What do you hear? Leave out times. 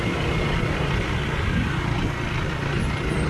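Doodle Bug mini bike's Predator 212cc single-cylinder four-stroke engine running under way.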